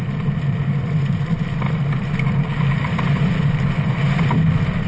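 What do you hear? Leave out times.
Steady low rush of airflow buffeting a camera mounted on a hang glider in flight, with a few faint ticks.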